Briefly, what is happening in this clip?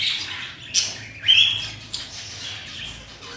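Budgerigar squawking.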